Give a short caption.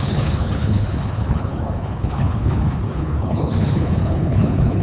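Basketball game on an indoor court: the ball bouncing on the floor and sneakers squeaking in short, high-pitched chirps, all echoing in a large hall.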